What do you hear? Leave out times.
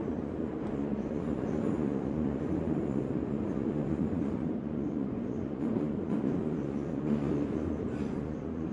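Metro train running through the tunnel, heard from inside a crowded car: a loud, steady rumble of wheels on rails and car body.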